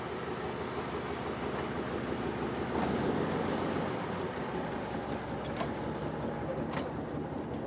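Narrow-gauge diesel train's passenger coaches rolling past close by, a steady rumble of wheels on rails that swells about three seconds in, with two sharp clicks from the running gear near the end.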